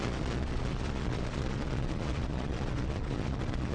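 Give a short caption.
Motorcycle engine running at road speed, its note rising and falling with the throttle through the bends, with heavy wind rushing over the microphone.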